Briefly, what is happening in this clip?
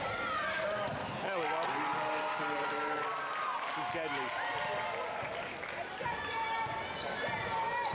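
Basketball bouncing on a hardwood gym floor amid indistinct shouting voices from players and spectators, echoing in a large gym.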